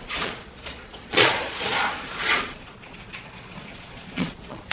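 Flat-pack cardboard box and its packaging being handled, rustling and scraping in a few separate bursts, with a couple of light knocks near the end.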